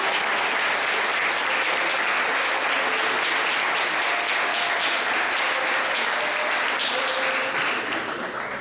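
Audience applauding, a dense steady clatter of many hands that dies down near the end.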